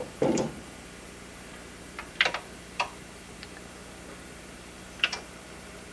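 A handful of short, sharp clicks and light knocks at irregular intervals, the loudest about half a second in, over a faint steady low hum.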